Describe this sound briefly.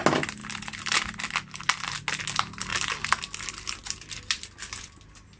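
Plastic food packaging crinkling and rustling as it is handled and emptied, with a steady scatter of irregular small clicks and a couple of louder knocks.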